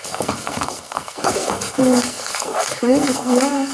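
Spoons scraping and clicking against clear plastic tubs while a stiff, powdery mix of cornstarch and baby lotion is stirred: a quick, uneven run of short scrapes.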